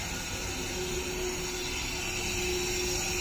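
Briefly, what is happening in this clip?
Electric kharra (mava) mixing machine running steadily, its motor driving the drum that churns the chopped areca nut inside.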